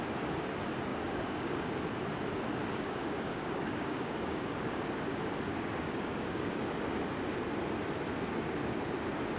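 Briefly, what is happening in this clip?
Wet-weather river flow rushing shallow and fast over gravel and debris: a steady, loud rushing of water.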